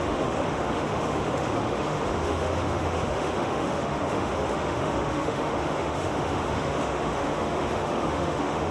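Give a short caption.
Steady rushing of a fast river current flowing over rocks close by, an even wash of water noise.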